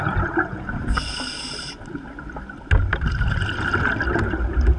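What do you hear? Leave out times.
Scuba diver breathing underwater through a regulator.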